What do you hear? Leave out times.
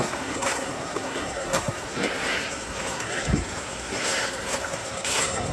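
Footsteps on a sandy trail covered in dry leaves, going on at a walking pace.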